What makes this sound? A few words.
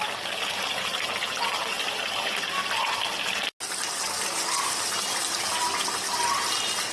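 simmering curry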